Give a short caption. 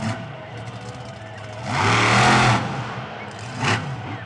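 Equalizer monster truck's supercharged V8 engine revving hard through a freestyle run, its pitch rising and falling with the throttle.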